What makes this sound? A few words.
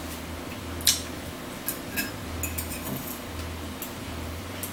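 cutlery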